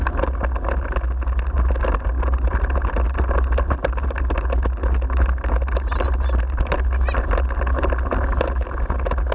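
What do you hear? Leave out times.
Wind buffeting the microphone over the steady rattle and rumble of a dog-pulled rig's wheels rolling over a rough dirt forest track, loud and unbroken throughout.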